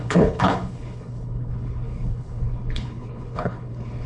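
Handling sounds on a wooden workbench while filling a PVC pipe with spray foam: two sharp knocks close together about a third of a second in, a few lighter clicks later, and another pair of knocks near the end, over a steady low hum.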